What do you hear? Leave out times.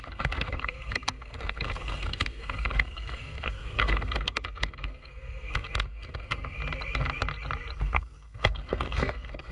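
Onboard sound from a camera on a pole mount riding a Traxxas Stampede 2WD RC truck as it drives over grass: a constant heavy low rumble with dense rattling and knocking as the truck bounces along.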